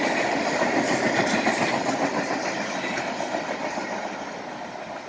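Freight train of loaded flatcars rolling past at close range, the steel wheels running on the rails. The sound fades over the second half as the last cars go by.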